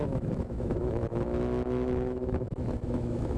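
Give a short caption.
Motorcycle engine heard from the rider's seat.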